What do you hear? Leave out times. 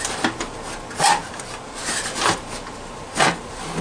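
Sharp plastic clicks and knocks of the Sony FH-B50CD receiver's casing being handled and fitted back together by hand.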